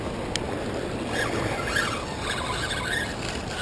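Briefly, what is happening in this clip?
Steady rushing of fast river current in a dam's tailwater, with a few small clicks.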